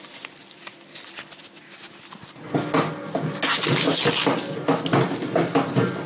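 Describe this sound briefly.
Fresh green corn husks rustling and tearing as a strawberry popcorn cob is peeled by hand.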